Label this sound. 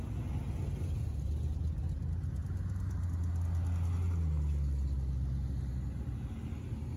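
car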